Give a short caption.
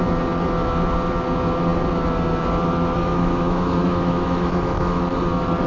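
Ski-Doo MXZ 600 E-TEC snowmobile's two-stroke twin engine running steadily under way.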